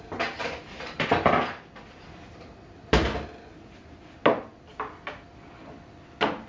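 Kitchen things being handled and set down on a wooden counter: a series of knocks and clatters of a cutting board, knife and lemons, the loudest a sharp thud about three seconds in.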